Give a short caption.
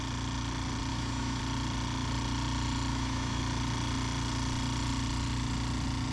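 Mercury F3.5 single-cylinder four-stroke outboard motor running steadily, pushing an inflatable boat under way.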